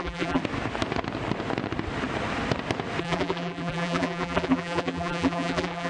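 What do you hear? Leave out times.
Dense barrage of aerial fireworks shells bursting over a harbour, a close-packed run of sharp bangs and pops without a break.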